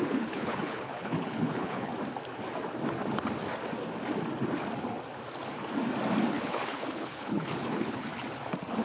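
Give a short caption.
Water sloshing and splashing around an elephant wading and swimming through deep water, in uneven surges.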